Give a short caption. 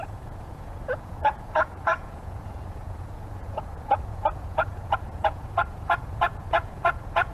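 Turkey yelping.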